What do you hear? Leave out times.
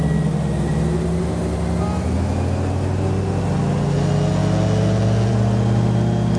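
Airboat engine running steadily.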